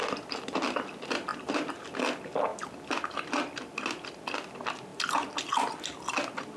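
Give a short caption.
Close-up chewing of peeled mandarin orange segments: many short, juicy bites and wet mouth smacks at an uneven pace.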